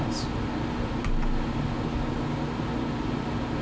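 A single computer keyboard keystroke about a second in, pressing Enter to accept the installer's automatic partition layout, over faint steady room hiss.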